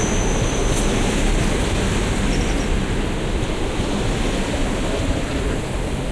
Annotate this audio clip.
Train arriving and departing, Khotkovo station around 18.30 10 Oct 2021
binaural, locomotive, Moscow, passing, railroad, rail-way, region, trains